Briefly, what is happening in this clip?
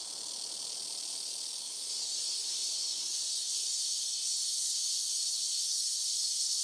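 Blackish cicada (Cryptotympana atrata) calling.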